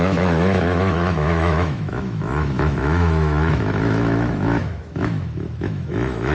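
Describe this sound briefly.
Kawasaki dirt bike fitted with an Athena big-bore cylinder and a full FMF exhaust, revving up and down repeatedly as it rides off over rough ground. The engine note rises and falls and grows fainter as it moves away.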